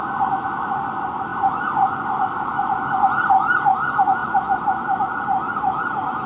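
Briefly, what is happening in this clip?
Fire truck siren.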